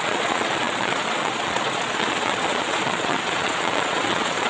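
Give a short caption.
Heavy rain pouring steadily onto flat rooftops, splashing into the standing water that covers them.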